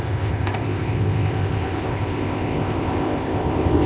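Alsthom diesel-electric locomotive hauling a freight train, its engine a steady low drone that grows louder near the end as the train approaches.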